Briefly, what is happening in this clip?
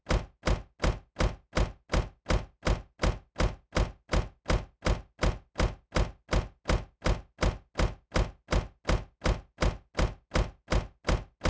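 Car door slamming shut.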